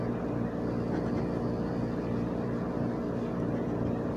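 Steady low background hum of room tone, with a couple of faint ticks and no scratching.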